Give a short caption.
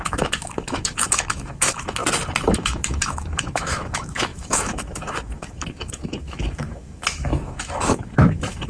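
Close-up eating sounds: wet chewing and lip-smacking, with the squelch of bare fingers mixing rice into chicken gravy.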